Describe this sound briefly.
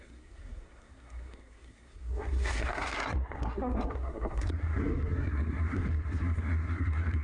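Breaking surf whitewater rushing over a board-mounted action camera, with heavy low buffeting.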